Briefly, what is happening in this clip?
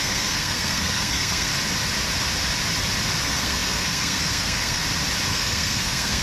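Small waterfall cascades splashing steadily over rocks into a pond, an even rushing of water.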